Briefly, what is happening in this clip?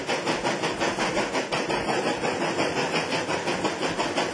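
Oil-fired steam locomotive under way, its exhaust chuffing in a fast, steady rhythm.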